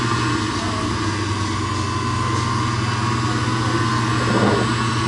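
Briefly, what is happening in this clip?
Breville electric juicer running with a steady motor hum.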